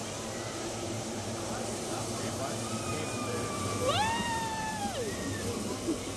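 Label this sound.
human voice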